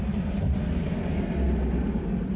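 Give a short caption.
Rustling, scraping and light knocks of things being handled and shifted around in a car.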